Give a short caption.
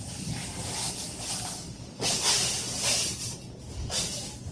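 Several brief rustling, crinkling noises over a steady low hum of store background noise.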